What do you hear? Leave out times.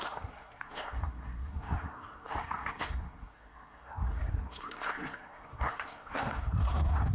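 Footsteps crunching on a gravel path.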